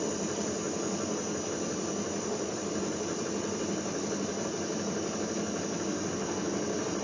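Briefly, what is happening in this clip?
Siemens iQ WIQ1430 front-loading washing machine running a spin-only cycle with a wet load of towels: a steady motor and drum hum with no break.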